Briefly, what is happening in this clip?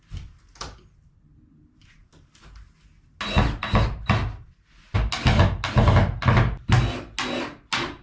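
Wooden knocks, thuds and clatter of pine boards being handled and fastened together on a wooden floor. They come in irregular clusters.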